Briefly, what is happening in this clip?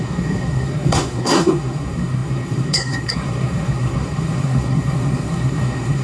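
A few sharp clinks of a glass pot lid and metal against a cooking pan.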